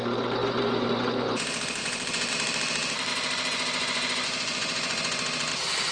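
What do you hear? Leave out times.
2x72 belt grinder running, its motor humming.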